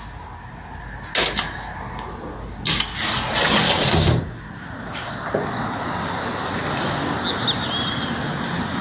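A sharp click, then a window scraping as it slides open for about a second and a half; after that, steady outdoor city ambience with a few faint bird chirps.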